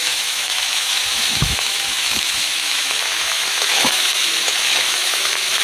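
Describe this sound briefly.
Chopped kharkol leaves frying in hot mustard oil in a metal kadai.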